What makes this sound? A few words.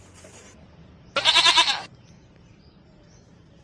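farm animal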